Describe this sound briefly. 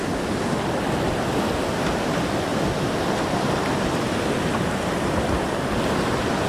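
Steady rushing of whitewater rapids around a kayak at water level, with a few brief splashes.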